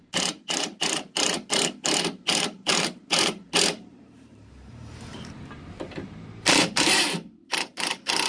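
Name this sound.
impact wrench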